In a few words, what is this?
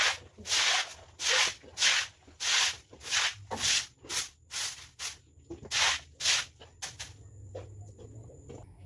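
floor scrubbing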